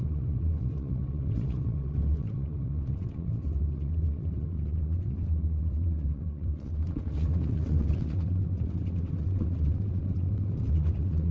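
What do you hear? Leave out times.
Rear-mounted Scania DC13 inline-six diesel of a Scania K400 coach, heard from inside the cabin while the coach is under way, running with a steady low drone.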